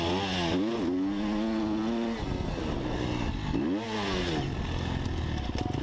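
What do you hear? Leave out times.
Motocross bike engine on a lap of a dirt track, heard from on the bike. It revs up hard and drops back again and again as the rider accelerates and shuts off through the corners.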